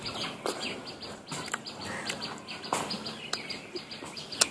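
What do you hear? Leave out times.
Birds chirping and calling, mixed with the small clicks and smacks of eating by hand: chewing, and fingers working rice on a metal plate.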